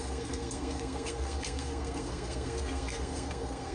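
Pot of apricot habanero jelly at a hard boil on high heat for its one-minute set after the pectin: scattered sharp pops of bursting bubbles over a steady low hum.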